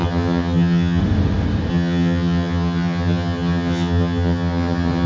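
Four Pratt & Whitney TF33 turbofans of an E-3A AWACS heard from inside its cockpit, a loud steady rumble that swells about a second in as power comes up for the takeoff roll.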